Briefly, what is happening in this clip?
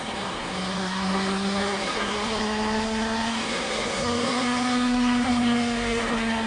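BMW S1000XR's inline-four engine and exhaust running at highway speed, about 100 km/h, recorded on the moving bike. The engine note holds steady at times and rises under acceleration.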